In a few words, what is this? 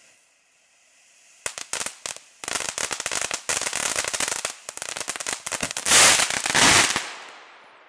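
firework fountain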